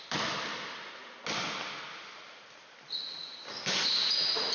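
Basketball bouncing twice on a wooden gym floor about a second apart, each bang echoing through the hall. Near the end, sneakers squeak and there is a louder bang as the ball reaches the rim.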